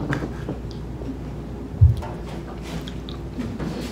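A person chewing a mouthful of pulled pork and rice with the mouth closed, with faint small clicks; one low thump about two seconds in.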